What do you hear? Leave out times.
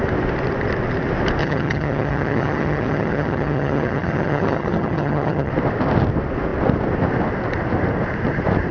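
Wind noise on the microphone and tyre and road rumble from a bicycle rolling along a paved road, steady throughout.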